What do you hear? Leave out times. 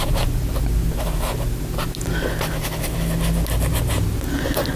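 Soft scratching of a mini foam ink-blending tool rubbed and dabbed over paper and on an ink pad, with scattered small clicks.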